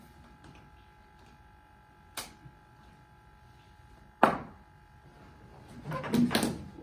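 Ball knocks in an indoor game of cricket on a tiled floor: a light knock about two and a half seconds in, a sharp loud crack a couple of seconds later, then a cluster of knocks and thuds near the end as the ball is bowled again.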